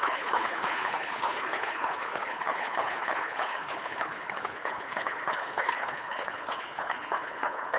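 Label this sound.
applause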